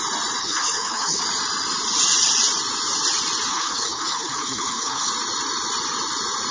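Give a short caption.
Portable gas stove burner running under an aluminium pot with a steady hiss.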